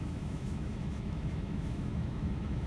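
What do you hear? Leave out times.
Steady low rumble of a car driving on a snow-covered highway, heard from inside the cabin.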